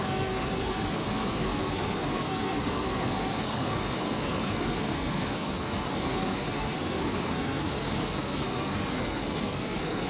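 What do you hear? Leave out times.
Steady hum and hiss of running machinery on an enamelled flat copper wire production line.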